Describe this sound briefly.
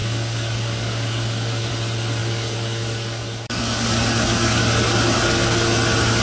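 NFE A97 walk-behind shot blaster running steadily as it blasts a bridge deck: a constant electric motor and blast-wheel hum over the hiss of abrasive shot striking the surface.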